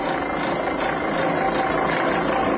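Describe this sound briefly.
Homemade transistor-switched pulse motor running, its large rotor disc spinning past a ring of coils: a steady humming whir with a few sharp clicks.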